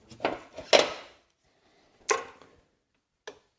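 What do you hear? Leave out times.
Gloved hand scuffing and rubbing against hoses and metal while threading a new A/C pressure cutoff switch onto its line by hand. There are a few short scuffs.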